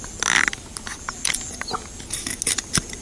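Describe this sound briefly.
Handling noise from the recording phone as it is set down on stony ground.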